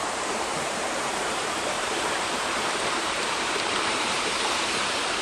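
Steady, even rushing outdoor ambience in a forest, with no distinct events.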